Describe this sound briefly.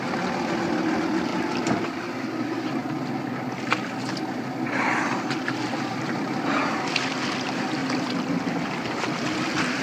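Motorboat engine running steadily at low speed, a continuous hum, with wind and sea noise over it.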